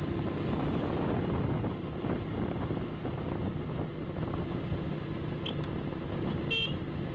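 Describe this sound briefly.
Motorcycle engine running steadily at cruising speed as the bike rides along the road.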